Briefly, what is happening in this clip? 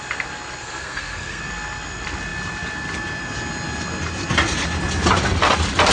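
Steady rain falling on a wet lot and truck trailers.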